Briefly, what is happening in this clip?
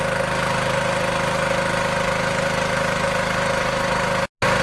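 The engine of a small outrigger river boat running steadily at cruising speed, a constant hum that keeps the same pitch throughout, with water rushing past the hull.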